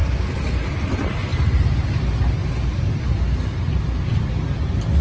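Steady outdoor street background: a low, fluctuating rumble with an even hiss above it, and no single event standing out.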